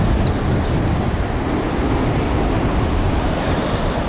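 Wind rumbling on the microphone over the steady wash of breaking surf.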